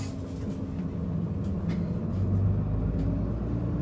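Isuzu Erga city bus heard from inside the passenger cabin while driving: a steady low engine and road drone, with a few light clicks and rattles.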